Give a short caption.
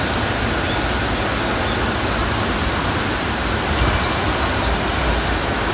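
Steady outdoor background rumble with a faint steady whine above it and scattered short, high chirps.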